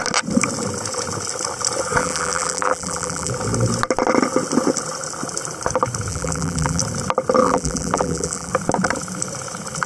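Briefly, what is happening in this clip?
Underwater scuba dive audio.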